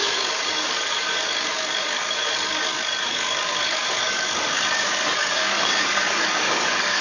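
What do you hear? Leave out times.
Linear weigher filling machine running: a steady mechanical noise with constant whining tones.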